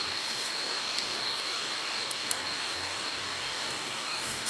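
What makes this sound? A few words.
insects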